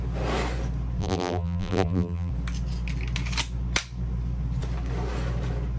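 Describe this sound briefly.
5.11 4-Banger sling bag being handled: intermittent rustling and scraping.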